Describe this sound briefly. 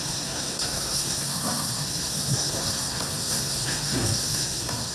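Tteokgalbi (minced short-rib patties) sizzling steadily as they cook.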